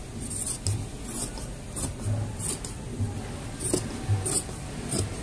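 Scissors snipping through fabric: a steady series of crisp cuts, one roughly every two-thirds of a second, as a pattern piece is cut out along its line.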